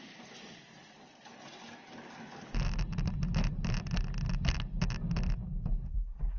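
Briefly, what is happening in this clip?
Plastic wheels of a toddler's ride-on toy car rumbling and rattling as the car is pushed along a hard floor, picked up through a camera fixed to the car's body.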